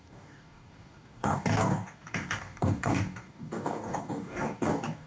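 A loud run of thumps and scuffling that starts suddenly about one and a half seconds in and keeps going in uneven bursts. A single sharp click comes near the end.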